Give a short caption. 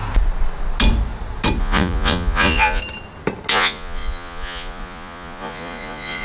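Hand hammer striking the steel steering knuckle of a Jeep Wrangler TJ's front axle: about ten sharp metal blows.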